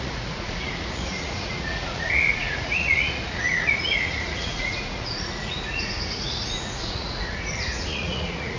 In den Fürstengärten, Paderborn, Deutschland - Paderinsel ueber Wasser
A hidden place
An island in the river
the city is all around
still
the river is listening
to what is thrown into it
to people long ago
and far away
to the one
who came
to listen alongside
even
to you
Nordrhein-Westfalen, Deutschland, 10 July 2020